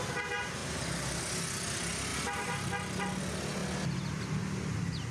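Road traffic running steadily with a low engine rumble. A vehicle horn toots twice: briefly about half a second in, and longer about two and a half seconds in.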